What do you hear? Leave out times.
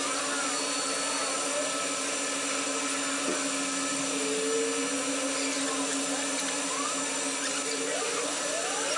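A manual lathe running while a small twist drill in its chuck bores a hole into a metal chamber sidelever. There is a steady machine hum with a constant low tone and scattered short squeaks as the bit cuts.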